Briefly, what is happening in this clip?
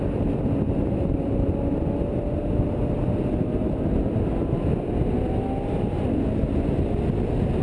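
Loud, steady wind and road rush on a camera mounted outside the Ferrari F12berlinetta at track speed.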